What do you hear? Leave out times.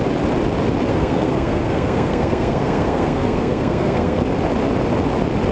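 Steady rush of airflow over a wing-mounted camera, mixed with the Eurostar EV97 microlight's engine and propeller running evenly in flight.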